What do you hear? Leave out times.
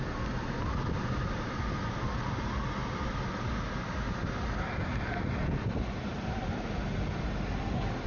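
Mitsubishi ASX driving slowly through city traffic, heard from inside the cabin.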